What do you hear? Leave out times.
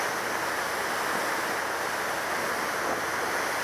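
Steady rushing of wind and water, even and unbroken, with no separate events.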